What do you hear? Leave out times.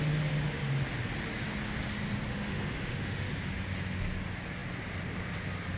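Steady hiss of heavy rain.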